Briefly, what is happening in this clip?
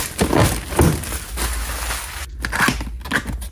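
Packaging being opened by hand.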